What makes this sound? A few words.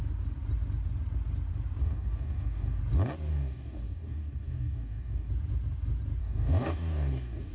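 car engine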